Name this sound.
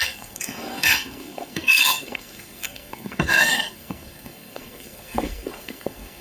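spoon and plate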